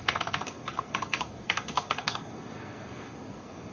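Computer keyboard typing: a quick run of keystrokes that stops about two and a half seconds in.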